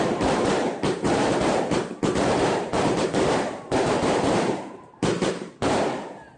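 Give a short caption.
Aerial fireworks going off in quick succession: a dense run of crackling bursts and pops with a few short gaps.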